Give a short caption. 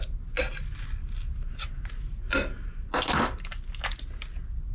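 The foil wrapper of a block of cream cheese crinkling and rustling while the sticky cheese is scraped off it. It comes as irregular short rustles.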